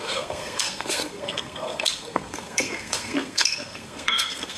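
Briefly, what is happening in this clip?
Close-up eating sounds: chewing and biting of food, with frequent sharp clicks of chopsticks against a ceramic bowl and a few longer, noisier mouthfuls.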